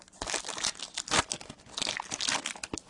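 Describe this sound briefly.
A foil hockey-card pack wrapper torn open by hand, crinkling and crackling in two bursts.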